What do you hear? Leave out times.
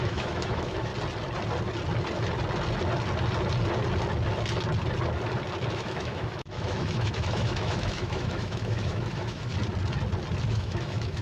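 Heavy rain falling on a moving car, heard from inside the cabin, mixed with a steady low rumble of engine and tyres on the wet road.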